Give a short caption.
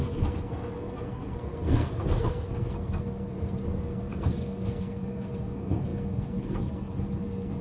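Inside a moving bus: steady engine hum and road noise, with scattered knocks.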